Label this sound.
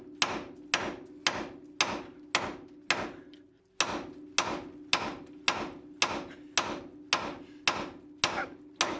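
hammer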